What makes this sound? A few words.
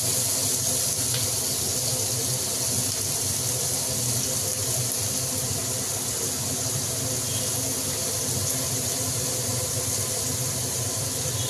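frying vegetables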